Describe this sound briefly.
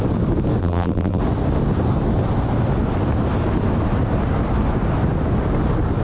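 Car driving: steady low rumble of road and wind noise, with no marked changes.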